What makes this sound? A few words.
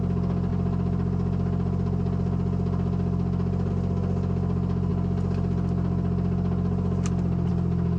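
car engine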